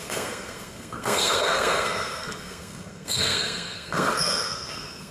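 Badminton rackets striking the shuttlecock in a fast doubles rally: about five sharp hits a second or so apart, each echoing in a large hall, the loudest about a second in.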